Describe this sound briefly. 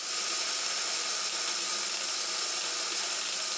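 WEN portable band saw, set to its lowest speed, running steadily and sawing through 1/8-inch aluminum sheet.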